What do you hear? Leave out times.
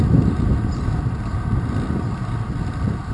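Wind buffeting and road rumble picked up by a handlebar-mounted GoPro Hero 2 on a bicycle riding over wet pavement: a steady low rumbling noise.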